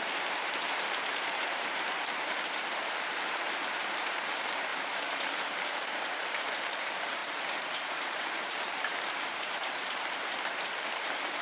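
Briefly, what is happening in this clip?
Steady rain falling, a dense, even hiss.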